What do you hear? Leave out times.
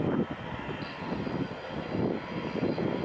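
Jet airliner's engines running as it rolls along the runway.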